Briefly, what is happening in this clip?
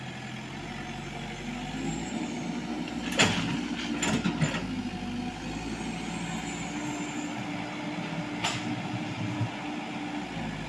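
Komatsu PC78US mini excavator's diesel engine running under working load, its pitch dipping and rising again a couple of times as the hydraulics are worked. A few sharp knocks of the machine digging through soil and rock break in over it.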